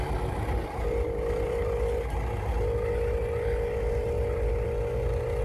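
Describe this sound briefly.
Huina radio-controlled dump truck running.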